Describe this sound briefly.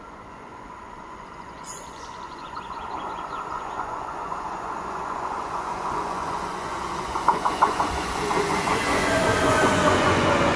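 Västtrafik X61 electric multiple unit running in and braking toward a stop. It grows louder as it approaches.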